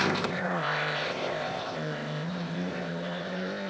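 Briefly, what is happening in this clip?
Ford Focus ST's turbocharged 2.5-litre five-cylinder engine pulling hard as the car approaches and passes.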